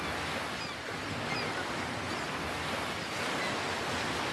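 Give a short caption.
Steady rushing ambient noise.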